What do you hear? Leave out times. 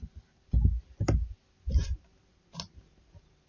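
Computer keyboard keystrokes and mouse clicks.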